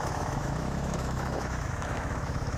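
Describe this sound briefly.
Electric mountain bike clattering and crunching down a loose rocky trail.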